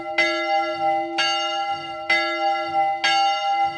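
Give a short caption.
The smallest of three bronze church bells, cast by the De Poli foundry, swinging electrically in the Friulian full-swing style and rung alone.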